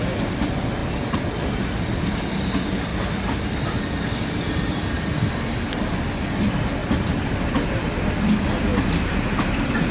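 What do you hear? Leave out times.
An XPT diesel passenger train passing at close range, its wheels clicking over the rail joints.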